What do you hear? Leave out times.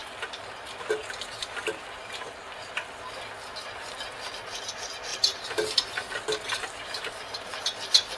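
Wire whisk stirring and clinking against the sides of a stainless steel saucepan as milk is whisked into a flour-and-butter roux.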